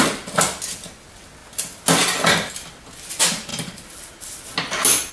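Steel angle-iron frame rails and their locking-plier clamps clanking as they are handled and shifted: a series of about eight sharp metal knocks and rattles, the loudest about two and five seconds in.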